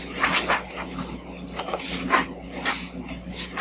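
Sheets of paper rustling and being shuffled by hand, a rapid, irregular string of short crinkles, over a steady low room hum.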